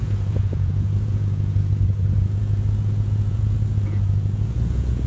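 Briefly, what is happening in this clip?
BMW E34 540i's 4.0-litre V8 running at idle through its exhaust.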